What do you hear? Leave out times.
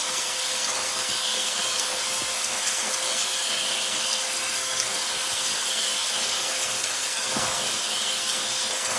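A CoreXY 3D printer printing fast, with its stepper motors and cooling blower making a steady whir and a pulsing whine as the toolhead moves.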